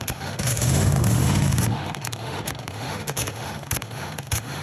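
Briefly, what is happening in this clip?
The supercharged Hemi V8 of a mini rod pulling tractor is warming up, idling with a rough, uneven run of sharp pops over a low rumble.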